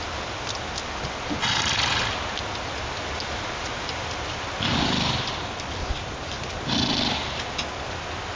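Horses giving several short, breathy snorts, spaced a few seconds apart, over a steady background hiss.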